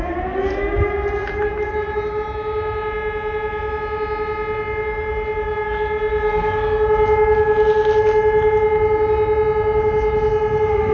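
Fire-brigade alarm siren winding up to a steady wail, holding one pitch, and starting to wind down near the end. This is one blast of the siren alarm calling out the volunteer firefighters.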